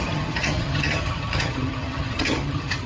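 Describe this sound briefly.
Galvanized steel duct stack being cut with a hand cutting tool: an irregular string of sharp metallic clicks as the blades bite the sheet metal, over a low steady hum.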